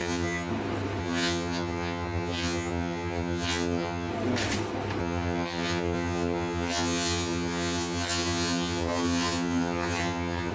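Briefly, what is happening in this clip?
Scattered clicks, rustles and light knocks of packets and plastic bags being handled on a counter, over a steady low hum.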